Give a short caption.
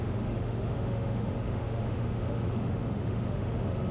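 Harley-Davidson Softail Slim's Milwaukee-Eight V-twin engine running steadily at highway cruising speed, with wind noise rushing over the microphone.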